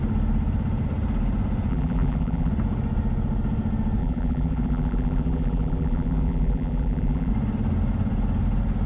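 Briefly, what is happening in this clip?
Semi truck's diesel engine running while the truck drives, heard from inside the cab: a steady low drone that holds the same pitch throughout.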